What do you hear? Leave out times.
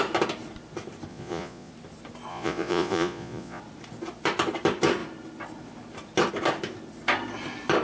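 Adjustable wrench clinking on the terminal screw and mounting tab of an oven bake element while it is tightened.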